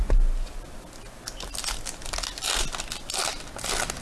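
Foil wrapper of a baseball card pack being torn open and handled, a scattered run of faint crinkles and tearing rustles.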